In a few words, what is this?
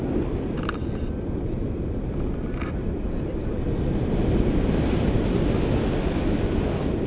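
wind noise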